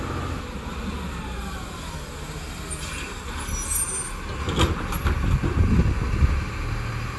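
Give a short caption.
Autocar ACX garbage truck with a New Way Sidewinder side-loader body driving up and slowing.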